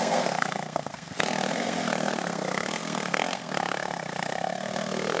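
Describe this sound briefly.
Kawasaki KLX 450 dirt bike's single-cylinder four-stroke engine.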